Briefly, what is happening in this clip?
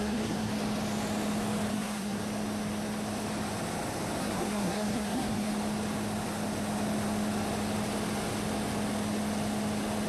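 Aeropro Eurofox light aircraft's engine and propeller droning steadily in cruise, heard from inside the cockpit: a loud, even drone with one strong low hum.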